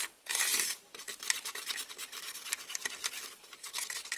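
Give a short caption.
A flat wooden stick stirring and scraping round a plastic candy-kit tray, with scattered taps, mixing powder and water into a thick gel.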